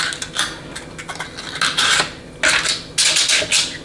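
Paper cupcake liners being pulled apart and pressed into a muffin mold: a few light clicks and taps, then a stretch of crinkling paper rustle about two and a half seconds in.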